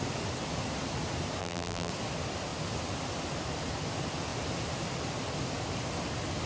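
Creek water rushing in a steady, even stream.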